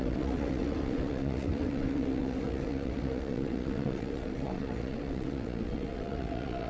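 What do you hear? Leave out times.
Incheon Subway Line 1 train running between stations, heard from inside the carriage.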